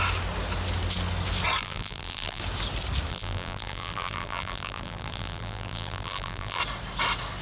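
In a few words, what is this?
dog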